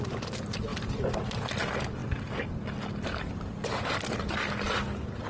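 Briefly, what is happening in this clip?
Scattered clicks and crunches of gravel shifting underfoot and of fishing gear being handled at the water's edge, over a faint steady hum.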